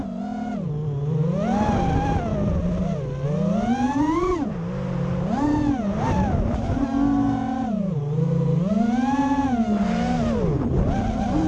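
FPV racing quadcopter's brushless motors whining as it flies, heard close from the onboard camera. The pitch swoops up and down every second or so as the throttle changes.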